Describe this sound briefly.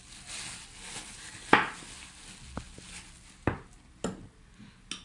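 A metal spoon scooping flour and tapping against a plastic mixing bowl: about nine sharp taps.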